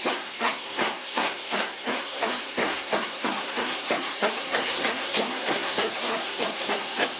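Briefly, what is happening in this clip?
GWR King class four-cylinder 4-6-0 No. 6023 King Edward II heard from the footplate getting under way.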